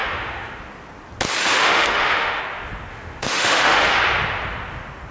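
CZ 512 semi-automatic rimfire rifle in .22 WMR firing three shots about two seconds apart. Each sharp crack is followed by a long rolling tail that swells and then fades.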